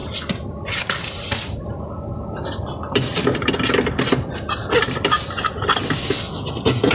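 Irregular metallic clinks and knocks from metal parts and tools on a car's front suspension as the lower control arm is worked free of the steering knuckle.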